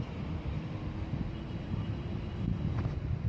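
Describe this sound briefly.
City street traffic heard from high above: a steady, diffuse rumble of car, taxi and motorcycle engines and tyres, mixed with wind buffeting the microphone.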